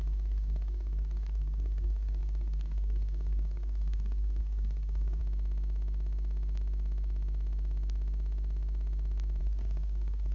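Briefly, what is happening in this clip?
Steady low hum with an even hiss, unchanging in level.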